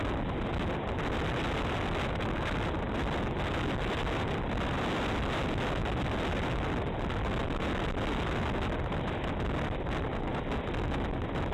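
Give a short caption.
Tour speedboat running fast on the river: a loud, steady rush of engine, water and wind buffeting the microphone.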